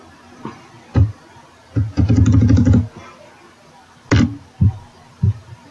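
Clicks and taps of a computer keyboard and mouse at a desk: a couple of single taps, a quick run of clicks lasting about a second, then one sharp, louder click near four seconds in, followed by a few lighter taps.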